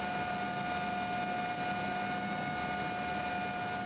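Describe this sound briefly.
Turbine aircraft in flight, heard from inside the cabin.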